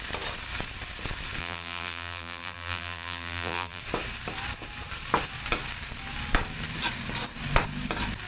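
Chopped onion and garlic sizzling in hot oil in a wok, sautéing, while a metal ladle stirs and scrapes against the pan, with several sharp clinks in the second half.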